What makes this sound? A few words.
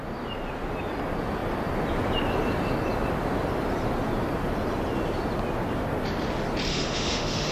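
stream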